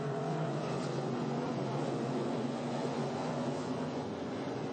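Engines of a pack of dirt-track stock cars racing around the oval: a loud, steady drone, with several engine notes rising and falling as the cars pass.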